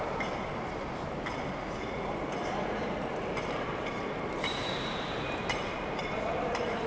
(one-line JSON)
{"title": "Frankfurt Hauptbahnhof 1 - Halle 24. April 2020", "date": "2020-04-24 15:30:00", "description": "In the hall on the 24th of April there are more voices than the last time, more people are going through the hall into the station. Is this audible? In the end of this recording a beggar is asking for money. I will meet him again at the airport, something like one hour later...", "latitude": "50.11", "longitude": "8.66", "altitude": "110", "timezone": "Europe/Berlin"}